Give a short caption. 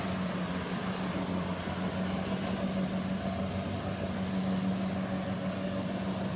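Kubota DC70 combine harvester's diesel engine running steadily as it harvests rice in soft, muddy ground.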